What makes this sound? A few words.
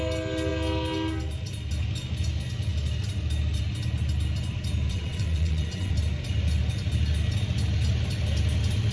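train horn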